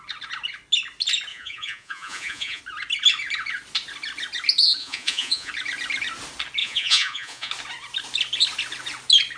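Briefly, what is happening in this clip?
Budgerigars chattering: a running stream of warbled chirps and short squawks, with a few sharp clicks.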